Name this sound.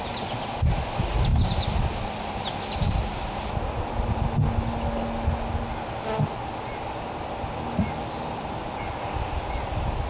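outdoor ambience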